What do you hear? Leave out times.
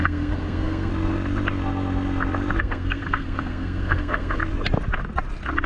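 A motor vehicle running steadily, with a low drone and a wavering engine note, over frequent small rattles and clicks.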